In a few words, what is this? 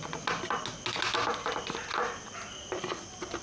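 fuel pouring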